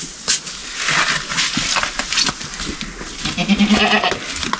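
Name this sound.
livestock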